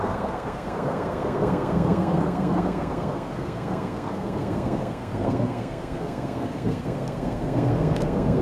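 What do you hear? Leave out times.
Steady rain hiss.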